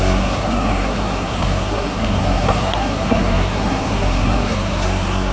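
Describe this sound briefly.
Diesel engine of a wheeled walking excavator running steadily while the machine works its digging arm.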